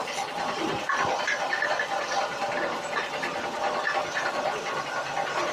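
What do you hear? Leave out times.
Bottle filling and capping machine with a rotary turntable running steadily: a constant mechanical hum with scattered sharp clinks as glass bottles move through the star wheel and capping head.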